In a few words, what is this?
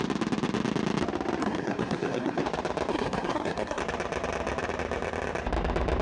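autocannon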